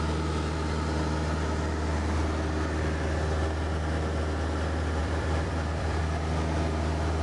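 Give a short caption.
Cessna 172 floatplane's engine and propeller droning steadily in flight, heard from inside the cabin, at an even low pitch that does not change.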